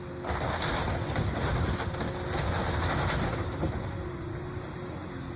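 Cat 335F excavator demolishing a wooden cabin: its diesel engine runs steadily under irregular cracks and crunches of splintering wood and falling debris. The cracking gets louder and denser from about half a second in.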